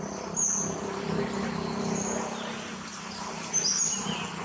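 Outdoor ambience with a few short, high bird chirps: one about half a second in, another mid-way, and a quick cluster around three and a half seconds in, over a low steady hum.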